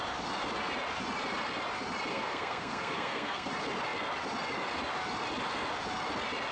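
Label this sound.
freight train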